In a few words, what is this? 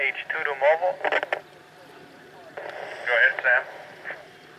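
speech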